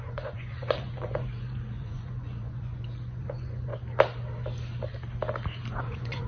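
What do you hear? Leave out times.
A cat licking and biting at a stick-shaped meat treat lying on the floor.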